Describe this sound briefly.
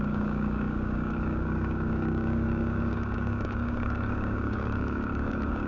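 2008 Victory Vision Tour's V-twin engine running steadily under way, the motorcycle cruising on the road.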